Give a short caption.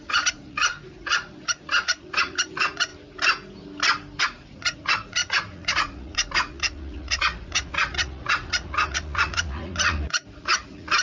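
Green junglefowl lure call.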